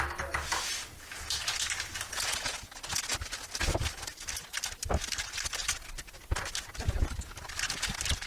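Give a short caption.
Plastic keycaps being pressed onto the stems of Gateron Yellow switches on a mechanical keyboard: a run of irregular clicks and knocks, with the rustle of the plastic keycap bags.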